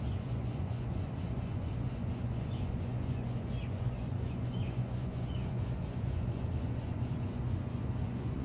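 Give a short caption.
A cat lapping milk from a paper cup, a soft rubbing sound under a steady low rumble. Short runs of quick high bird chirps come and go several times.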